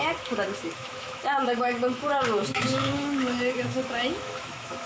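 Chicken roast in gravy sizzling as it simmers in a metal pan on the stove, a steady frying hiss. Voices talk in the background over it.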